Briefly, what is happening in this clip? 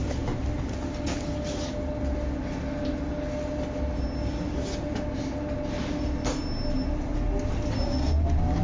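Inside a 2023 Zhongtong N12 battery-electric city bus under way: low road and body rumble with the electric drive motor's steady whine.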